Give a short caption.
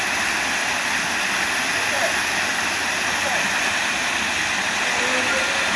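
Small waterfall cascading into a rock pool: a steady, unbroken rush of falling water.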